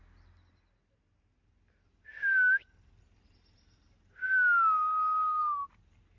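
A person whistling twice: a short whistle about two and a half seconds in, then a longer one that slides down in pitch and holds before stopping.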